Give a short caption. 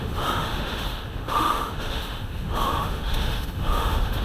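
Mountain bike ridden hard down a dirt race track: steady wind buffeting and tyre rumble.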